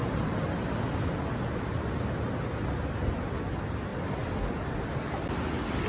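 Steady rushing noise of wind and sea surf at the coast, with no single wave or gust standing out.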